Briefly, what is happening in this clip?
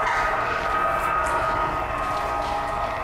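Electric motor of a lowering lecture-hall screen running with a steady hum of several fixed tones, described as kind of loud.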